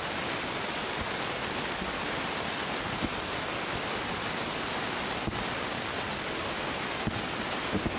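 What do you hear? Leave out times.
Distant fireworks bursting, heard as scattered faint sharp cracks.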